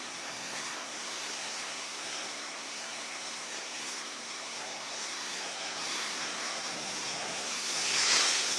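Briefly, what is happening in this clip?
Ocean surf breaking against big rocks at the foot of a sea cliff.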